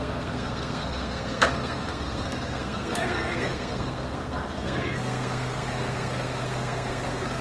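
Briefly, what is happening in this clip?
Heavy diesel engine running steadily.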